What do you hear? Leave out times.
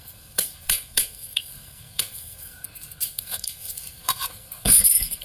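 Machete blade striking the hard shell of a partly husked kopyor coconut to crack it open.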